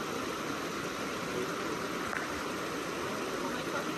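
Water of a small creek running over shallow rock cascades: a steady, even wash of water noise. One short sharp click about halfway through.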